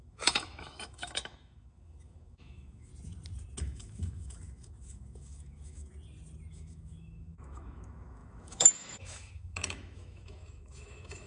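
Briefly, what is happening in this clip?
Metal tools and shock hardware clinking and rattling in short clusters of sharp clicks, with quiet gaps between them, as a Harley-Davidson Softail rear shock is worked on and its adjustable lowering link fitted. A low steady hum runs underneath.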